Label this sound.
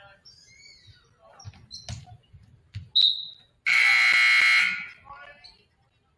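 scoreboard horn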